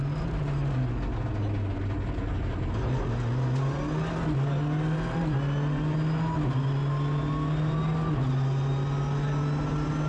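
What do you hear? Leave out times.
Rally car engine heard from inside the cockpit. Its pitch dips through a slow coned chicane.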